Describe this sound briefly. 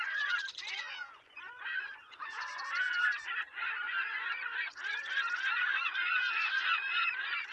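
A flock of gulls calling: many harsh cries overlapping.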